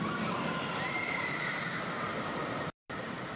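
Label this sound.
roller coaster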